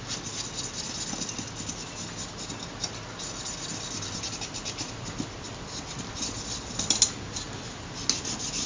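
Solvent-wet cotton swab scrubbing old glue residue off a Kodak Retina IIIS camera's metal top cover: a quick, light scratchy rubbing, with a few sharper clicks about six and a half seconds in and again near the end.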